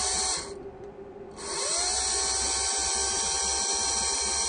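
Repaired electric pump motor from a Mitsubishi Shogun HBB brake unit, running on a 12-volt bench supply. It runs briefly and stops about half a second in, then starts again a second later, its whine rising as it spins up and then running steadily. The repaired motor is working.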